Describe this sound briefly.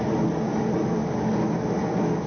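Three-roll mill running steadily while grinding a white paste between its steel rollers, a loud, even mechanical drone with a steady low hum.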